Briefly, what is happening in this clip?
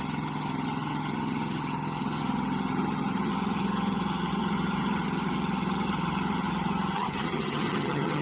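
Ride-on mower's 382 cc WOLF-Garten engine running steadily as the mower drives and cuts grass.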